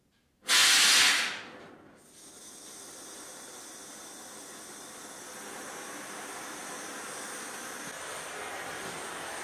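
Oxy-fuel cutting torch: a short, loud rush of gas about half a second in, then the flame hissing steadily and growing a little louder. The flame is heating a double-bit axe head to draw out its temper.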